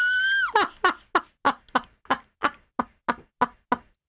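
A woman laughing: a high drawn-out note that drops away, then a quick run of about a dozen short 'ha' pulses, roughly four a second, cut off suddenly near the end.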